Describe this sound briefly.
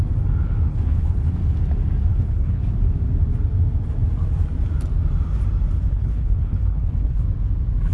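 Steady low engine rumble of a cross-river ferry boat.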